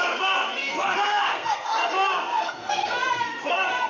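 Children's high-pitched voices shouting in a series of short calls, ringing in a large gym hall.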